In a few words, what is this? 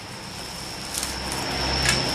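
packaging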